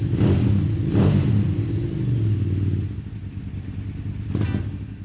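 Motorcycle engine running, with two loud swells about half a second and a second in, then dropping back to a quieter, steadier note; a short rise in pitch comes near the end.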